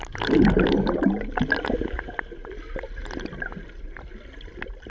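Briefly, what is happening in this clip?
Swimmers splashing in a pool, with muffled gurgling and bubbling as the camera goes underwater. The splashes come in irregular bursts.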